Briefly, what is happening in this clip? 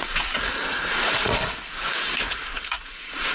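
Handling noise from a portable LED work light being picked up and fiddled with.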